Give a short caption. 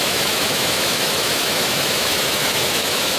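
Water pouring over a stone ledge and churning into white foam below: a steady rush of falling water.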